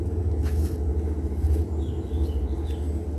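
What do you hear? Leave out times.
Steady low background rumble, with faint soft handling noises as fiberfill is pushed into a small crocheted head.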